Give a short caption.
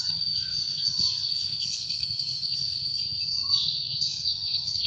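Sparrows chirping densely and without a break, many quick chirps overlapping, over a steady high-pitched tone.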